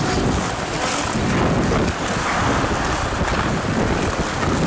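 Loud, steady rushing noise from a phone microphone carried by a moving skater, with indistinct voices in the rink mixed in.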